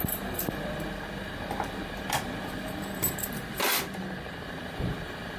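A few sharp clicks and light handling knocks as hands work the switches and plastic casing of an aspirating smoke detector and its power supply while it is being powered down. The loudest click comes about four seconds in.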